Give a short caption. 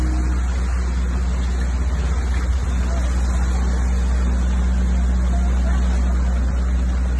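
An engine running steadily: a constant low rumble with an even hum over it.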